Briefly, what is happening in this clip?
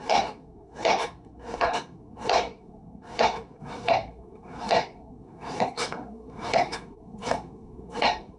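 Kitchen knife chopping garlic, red onion and red bell pepper on a plastic cutting board: a long run of sharp knocks as the blade hits the board.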